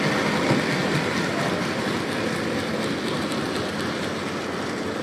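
Model railway goods train of wagons running past on the layout: a steady rumble of the small wheels on the track, with faint quick clicks over the rail joints.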